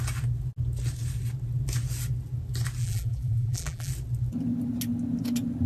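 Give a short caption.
Plastic fine-tooth comb drawn again and again through a doll's wet nylon hair, many small irregular clicks and scratches over a low steady hum.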